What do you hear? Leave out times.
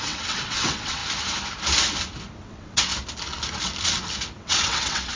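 Aluminium foil crinkling as it is folded and pressed down over a metal baking pan. It comes in irregular bursts.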